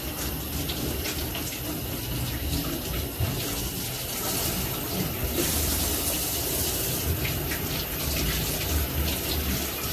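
Kitchen tap running steadily into a sink during washing up by hand, with a few faint clinks and knocks.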